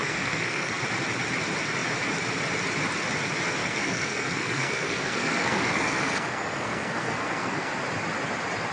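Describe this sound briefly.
Heavy tropical downpour: a steady hiss of rain falling and splashing on wet ground.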